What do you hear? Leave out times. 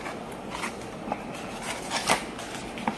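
A picture-book page being turned by hand and pressed flat. A few faint paper rustles and soft taps.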